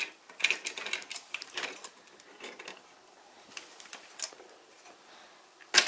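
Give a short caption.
Plastic building-block pieces clicking and rattling as small toy cars are handled and set onto a toy car transporter's ramp and deck.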